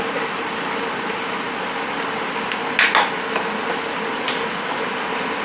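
Steady hiss of chopped vegetables and tomatoes frying in an Instant Pot on sauté, with a faint steady hum under it. A single short, sharp noise comes about three seconds in.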